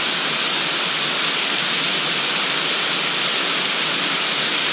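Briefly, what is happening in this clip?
Rushing water of a small stream running over a shallow riffle close by: a steady, even hiss with no breaks.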